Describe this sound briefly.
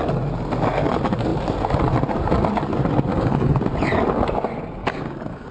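Skateboard wheels rolling on concrete, with sharp clacks of the board popping and landing during tricks. The sound breaks off abruptly a few times as one take cuts to the next.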